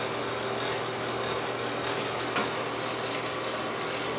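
Steady low hum and hiss of background room noise, with a faint click about two and a half seconds in and another near the end.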